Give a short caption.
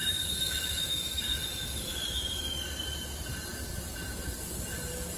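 MBTA commuter rail train pulling into the station.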